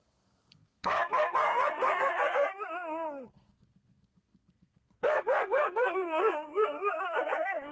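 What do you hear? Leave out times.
Siberian husky yapping.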